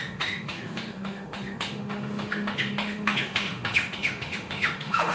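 Small squeegee dragged along the edge of an aluminium screen frame, pressing frame adhesive through the screen-printing mesh: a quick, uneven run of short squeaky scrapes, with one longer falling squeak near the end.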